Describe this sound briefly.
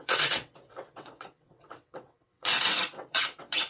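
A hand screwdriver driving a screw into a plastic wing-strut mount, a short rasping scrape with each twist of the wrist: two strokes, a pause.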